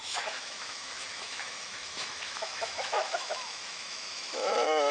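Chickens calling: a few faint short clucks, then a louder, long, wavering call that starts near the end.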